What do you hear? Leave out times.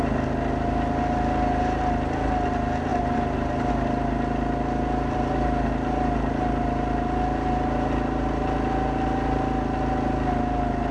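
ATV engine running at a steady cruising speed, its drone holding a nearly constant pitch with only slight wavering.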